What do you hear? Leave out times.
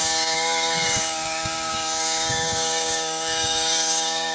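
Backpack brush cutter's small petrol engine running steadily while its paddle-wheel weeder head turns through wet, muddy soil.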